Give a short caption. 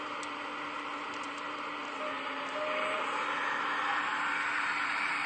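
Hydraulic pump of a 1/14-scale RC Volvo excavator running with a steady whine and hiss as the boom and bucket move.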